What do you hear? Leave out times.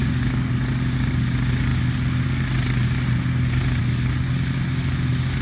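ATV engine running steadily under load.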